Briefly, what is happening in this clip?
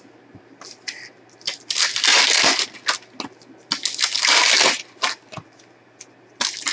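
Plastic trading-card pack wrappers, Panini Prizm basketball packs, torn open and crumpled by hand.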